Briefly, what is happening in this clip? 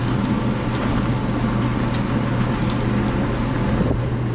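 Food sizzling on a restaurant griddle over a steady low hum.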